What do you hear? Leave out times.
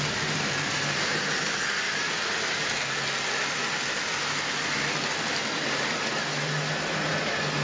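Model railway locomotive, a Drummond M7 tank engine model hauling a mixed freight, running on the layout: a steady whir of its electric motor and wheels on the track.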